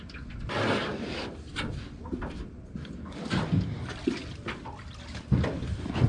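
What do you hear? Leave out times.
Water splashing and sloshing around an aluminium canoe as it is paddled in to a wooden dock.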